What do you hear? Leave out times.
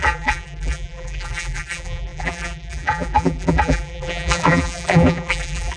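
Brush and scouring pad scrubbing a cast-aluminium motorcycle engine crankcase half in a plastic tub of soapy water, with water sloshing and scattered sharp clicks and knocks as the case is worked.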